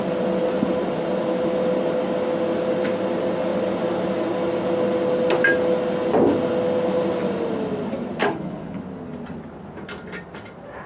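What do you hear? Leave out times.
A small electric motor runs with a steady whine.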